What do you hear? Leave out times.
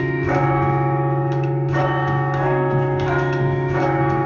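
A chime of thirteen church bells, cast by John Taylor & Co of Loughborough in 1939, played as a tune from a lever chiming frame.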